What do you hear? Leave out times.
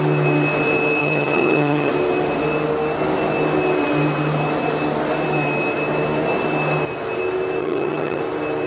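Vacuum cleaner switched on.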